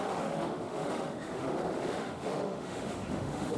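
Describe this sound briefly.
Freight train's covered sliding-wall wagons rolling past close by: a steady rumble of wheels on rail with repeated clicks over the rail joints and a few brief faint wheel squeals.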